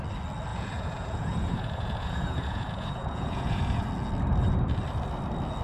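Spinning reel being cranked to bring in fishing line, over a steady low rumble.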